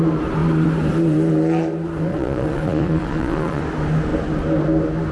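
Street traffic: a motor vehicle engine running with a steady low hum, swelling briefly about one and a half seconds in.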